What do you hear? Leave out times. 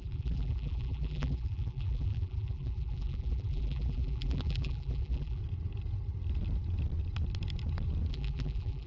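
Mountain bike rolling down a dirt trail, heard through the rider's camera: a steady rumble of wind and trail vibration on the microphone, with scattered clicks and rattles from the bike over the bumps.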